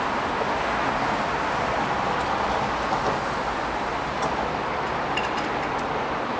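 Steady road traffic noise from vehicles passing on an elevated expressway: an even, unbroken rush of tyres and engines.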